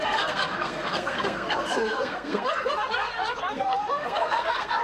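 A small group of people laughing together, several voices overlapping in chuckles and giggles, with a little talk mixed in.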